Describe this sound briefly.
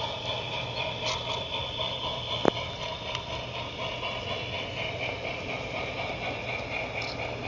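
G-scale model freight train rolling past on garden railway track: a steady rhythmic clatter of wheels and running gear with a faint mechanical whine.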